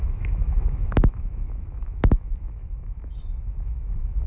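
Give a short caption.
Footsteps over wet streamside rocks.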